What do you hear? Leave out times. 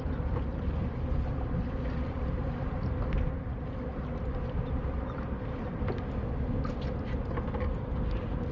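Wind buffeting the microphone and choppy water against the hull of a small boat, with a steady low hum underneath and a few small knocks of gear.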